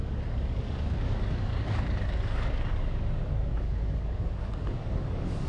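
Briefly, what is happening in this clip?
Road traffic close alongside a moving bicycle: cars, a truck and a bus running, with a heavy, steady low rumble.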